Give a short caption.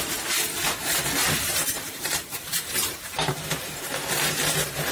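Fresh greater celandine stems and leaves pushed by hand into the hopper of an old hand-cranked meat grinder: faint rustling with irregular clicks and crunches.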